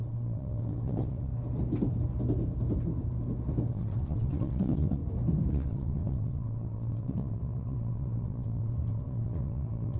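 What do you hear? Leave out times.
Inside the passenger car of an electric limited express train running along the line.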